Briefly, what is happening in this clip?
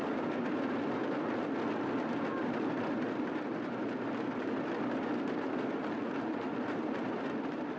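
A large group of damaru, hand-held hourglass drums, rattled together so that the strokes merge into one steady, dense roll.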